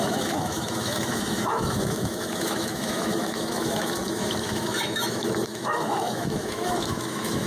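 Oil sizzling steadily on a large flat iron griddle where diced potatoes fry and a burger bun is laid face-down to toast, with brief voices in the background.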